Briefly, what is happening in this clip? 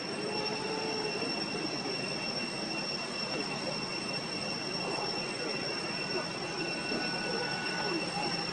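Steady outdoor ambience: a constant high drone holding two pitches over a wash of noise, with a few faint, short wavering calls rising above it now and then.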